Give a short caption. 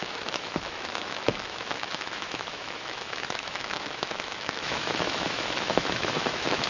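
Heavy rain falling steadily, a dense patter of drops on tent fabric.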